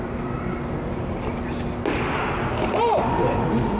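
A pitched baseball smacking into the catcher's mitt: one sharp, loud pop about halfway through, followed about a second later by a short shouted call.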